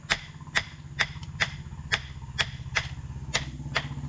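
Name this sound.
hammer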